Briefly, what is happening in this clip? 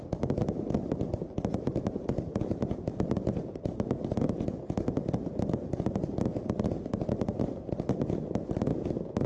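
Aerial fireworks display firing a dense, continuous barrage: launches and shell bursts bang in rapid, overlapping succession with no pause.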